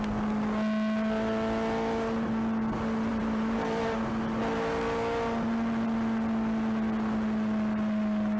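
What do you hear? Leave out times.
Ferrari 430 Scuderia's 4.3-litre naturally aspirated V8, heard from inside the cabin, running loud and steady at a near-constant engine speed.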